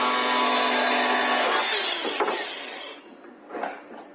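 Angle grinder cutting along the edge of a fiberglass laminate with a steady whine. About two seconds in it is lifted clear and winds down, and a faint knock follows about three and a half seconds in.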